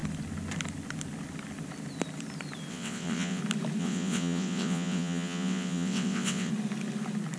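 Electric trolling motor running with a steady hum that gets louder and higher about two and a half seconds in, moving the boat off the bank.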